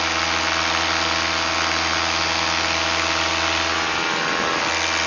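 Paramotor engine and propeller running steadily under power during a climb, with a constant hiss over the engine note.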